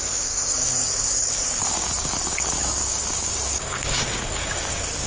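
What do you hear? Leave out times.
Steady high-pitched insect chorus droning from the creekside trees.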